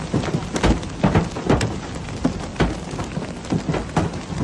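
Hailstorm: a dense hiss of heavy hail and rain, with many sharp knocks of hailstones striking close by at irregular intervals.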